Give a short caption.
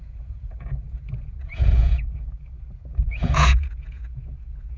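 Feva sailing dinghy under way: a steady wind rumble on the microphone, with four short bursts of water splashing and rushing along the hull.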